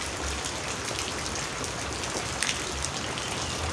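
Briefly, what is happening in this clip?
Steady rain falling on a muddy puddle, with many individual drops splashing into the standing water.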